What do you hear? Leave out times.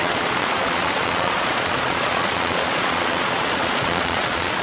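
Fast mountain river rushing over rocks.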